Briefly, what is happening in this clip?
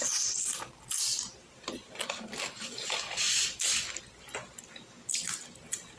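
Close-up eating sounds of a person chewing shrimp: wet mouth smacks, chewing and occasional crunches, with many short, irregular clicks.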